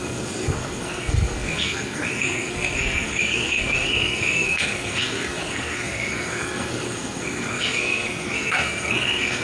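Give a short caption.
Tropical jungle ambience.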